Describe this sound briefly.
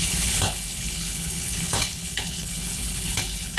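Butter sizzling as it melts in a hot stainless-steel frying pan, with a metal slotted spatula clicking and scraping against the pan bottom at irregular moments.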